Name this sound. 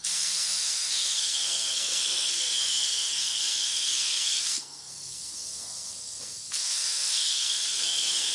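spray gun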